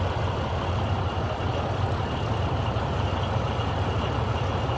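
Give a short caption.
Northwest 80-D cable shovel's engine running steadily at idle, a deep, unbroken drone.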